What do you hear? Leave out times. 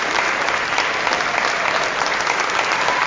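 Audience applauding: dense, even clapping at a steady level.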